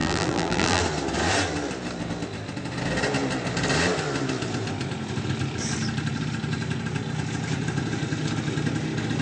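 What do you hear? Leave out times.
MBK Ovetto scooter's two-stroke engine running, rising and falling in pitch with the throttle as the scooter is ridden slowly.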